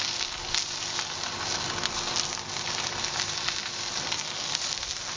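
Wagyu steak searing in a smoking-hot cast-iron skillet greased with its own rendered fat: a steady sizzle full of fine spitting crackles.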